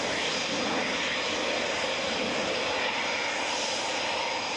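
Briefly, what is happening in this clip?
Eurofighter Typhoon jet fighters taxiing, their twin EJ200 turbofans running at low power: a steady jet rumble with a high, steady whine.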